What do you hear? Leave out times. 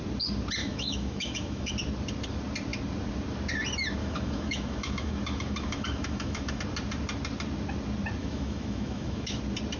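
Small cage birds giving short high chirps, scattered through.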